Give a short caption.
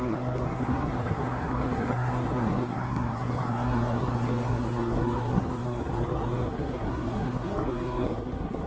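Vehicle engine and road noise.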